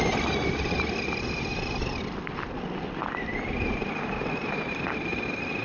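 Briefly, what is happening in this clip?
Vintage Tamiya 1/10 RC monster truck with an 18-turn Speedworks 350 brushed electric motor driving over gravel, its motor giving a steady high whine.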